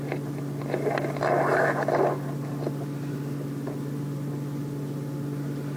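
Nylon 550 paracord rustling and rubbing as a strand is threaded and pulled through a loop of the knot, a short scratchy rustle a little after half a second in, over a steady low hum.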